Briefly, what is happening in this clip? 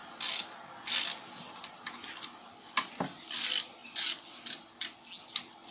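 Ratchet wrench clicking in short bursts, a handful of separate backstrokes with single clicks between, as it undoes the camshaft bearing cap bolts on a Mazda WL-T cylinder head.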